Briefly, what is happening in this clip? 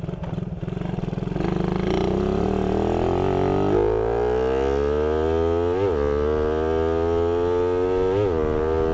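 Suzuki Raider 150 motorcycle, fitted with a 32mm carburettor, ridden slowly over rough gravel with a steady engine note.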